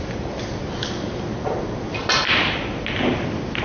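A snooker shot: a sharp click of cue and ball about two seconds in, the loudest sound, followed by a brief noisy tail, with a few fainter clicks of the balls around it.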